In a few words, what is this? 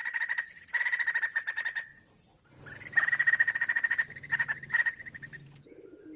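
laughingthrush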